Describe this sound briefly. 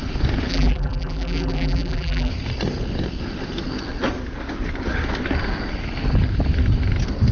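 Mountain bike riding down a dirt singletrack.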